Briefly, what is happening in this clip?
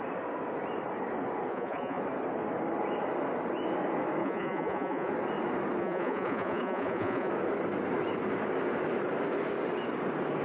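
Night insects chirping.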